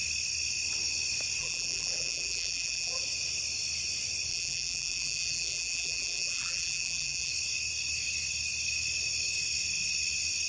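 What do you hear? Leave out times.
Steady night chorus of crickets and other insects, with a rapid pulsing rhythm.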